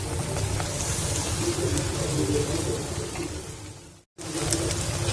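Thick masala gravy simmering and faintly sizzling in a nonstick frying pan. The sound fades and cuts out briefly about four seconds in, then returns with a few small clicks.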